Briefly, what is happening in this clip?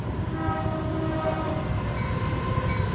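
Union Pacific diesel freight locomotive's air horn sounding a series of blasts as the train approaches.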